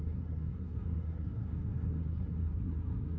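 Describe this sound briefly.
Diesel locomotive engine running steadily, slowly growing louder.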